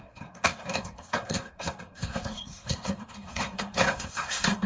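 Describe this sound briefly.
Metal stovepipe sections of a Winnerwell Woodlander wood stove clanking and scraping as they are slid and dropped into the stove body, in irregular knocks and rattles.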